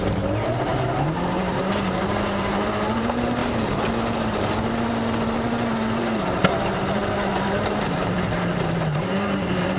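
Rally car engine running hard along a gravel stage, its pitch climbing about a second in and then holding with brief dips, over a steady rush of tyre and gravel noise. One sharp knock about two-thirds of the way through.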